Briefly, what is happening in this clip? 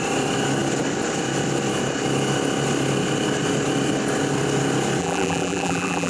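Engine of a moving road vehicle running steadily at an even cruising speed, with road noise.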